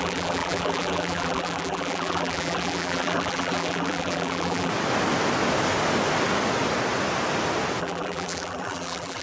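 Sea surf washing in the shallows, a steady rushing that drops away about seven and a half seconds in, when a few light ticks come in.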